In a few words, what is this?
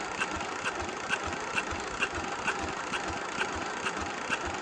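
lawn mower starter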